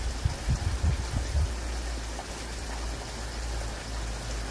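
Wind buffeting the microphone in uneven low gusts over a steady outdoor hiss.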